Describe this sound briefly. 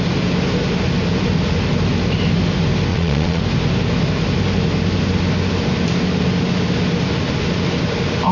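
Inside a New Flyer XD40 diesel city bus on the move: a steady engine drone with road and tyre noise.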